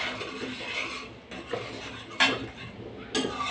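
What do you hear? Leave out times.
Steel spoon scraping and knocking against a kadai while stirring water into a thick masala gravy, with wet stirring sounds.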